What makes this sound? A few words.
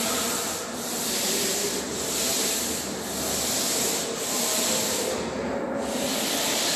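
chalkboard eraser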